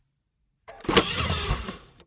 20180422 Optical disc drive
CD, close, DVD, DVD-drive, onesoundperday2018, open, optical-media